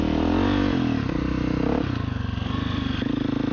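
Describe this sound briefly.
Honda CRF250F's single-cylinder four-stroke engine under riding load, its pitch rising and falling over and over as the rider works the throttle and shifts through the gears.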